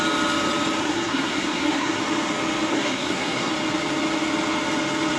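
Xiaomi Robot Vacuum S10 running, a steady whir of its suction fan and drive motors with a few faint whining tones in it, as the robot turns to back onto its charging dock. Near the end one tone falls in pitch.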